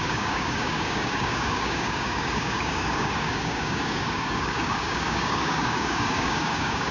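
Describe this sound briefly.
Waves washing onto the beach in a steady, even rush.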